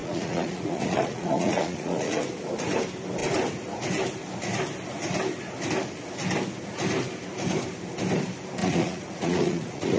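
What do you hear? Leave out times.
Kraft-paper bubble mailer envelope making machine running, a steady mechanical clatter.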